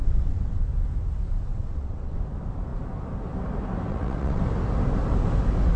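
Low, rumbling field-recording noise that dips in the middle and swells again toward the end.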